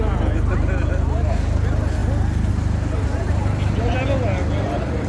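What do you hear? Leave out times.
VW Scirocco R's turbocharged four-cylinder engine revving.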